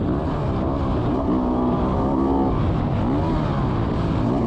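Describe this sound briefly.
Dirt bike engine being ridden.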